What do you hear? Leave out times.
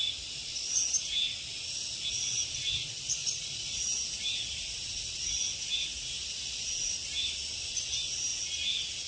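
Insects calling in a summer forest chorus.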